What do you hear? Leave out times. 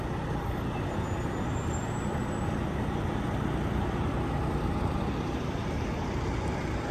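Diesel city buses and an MCI highway commuter coach running at low speed through an intersection, with a few short air-brake hisses.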